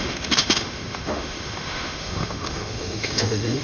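Burger patties on a charcoal grill: a knock at the start, a few light clicks, then faint steady sizzling.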